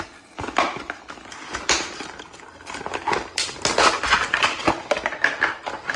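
Plastic blister pack being pulled open by hand, its cardboard backing tearing away: irregular crinkling and crackling of the plastic, with a few sharp snaps.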